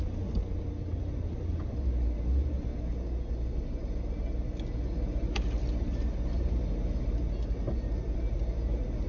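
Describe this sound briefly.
Vehicle engine and drivetrain running with a steady low rumble as it drives slowly along a rough trail, heard from inside the cab. A few short knocks come through.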